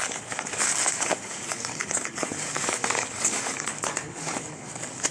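Packaging being crinkled and torn open by hand: an irregular run of crackling and sharp clicks, the loudest crack a little under four seconds in.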